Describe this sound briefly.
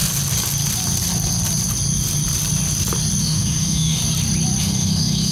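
Steady drone of insects.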